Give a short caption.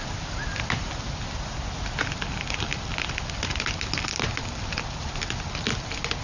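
Crackling and rustling.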